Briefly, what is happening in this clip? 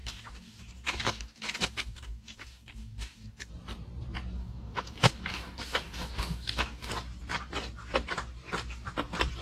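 Hands scraping, pressing and smoothing mud plaster and earth on earthen walls: a dense, irregular run of short crunching scrapes.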